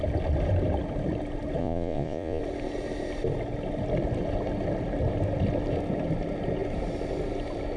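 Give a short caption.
Underwater sound of scuba diving: a muffled rumble with the gurgle of divers' exhaled regulator bubbles and a steady low hum.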